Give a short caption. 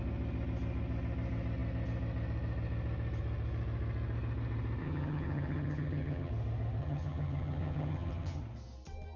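Car engine and exhaust running loud and steady.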